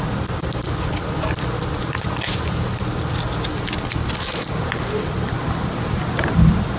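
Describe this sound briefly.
African grey parrot biting and chewing a strawberry: irregular soft beak clicks and wet little crunches.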